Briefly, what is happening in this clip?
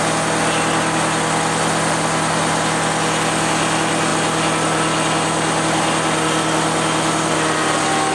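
Truck engine idling steadily.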